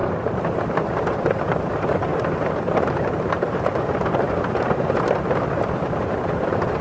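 Gentle rain falling on a window: a soft, steady patter dotted with many small, irregular drop ticks.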